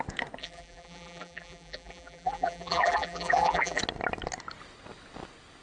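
Water sloshing and gurgling around a camera held underwater in a shallow stream pool, with a louder stretch of irregular splashing and gurgling in the middle.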